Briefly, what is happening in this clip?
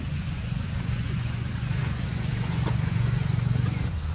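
A brief dropout to silence.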